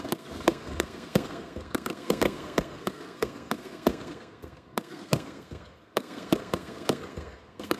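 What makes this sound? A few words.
fireworks cake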